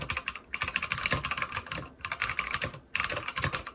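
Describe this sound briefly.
Fast typing on a custom GK61x aluminium 60% mechanical keyboard with lubed NovelKey Cream linear switches, lubed and clipped stabilizers and white blank keycaps.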